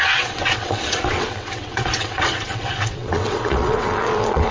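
Wooden spatula stirring and scraping a saucy shrimp-and-squid stir-fry in a non-stick pan, with irregular scrapes and light knocks; the loudest scrape comes just after the start. A steady low hum joins about three seconds in.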